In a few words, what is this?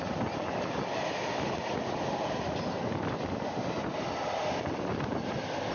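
freight train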